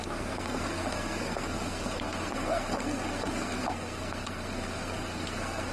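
Steady low hum and hiss with scattered light clicks and knocks, and brief snatches of faint voices.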